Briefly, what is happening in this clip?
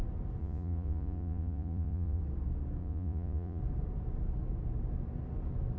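A car driving along a road: a steady low rumble of engine and road noise.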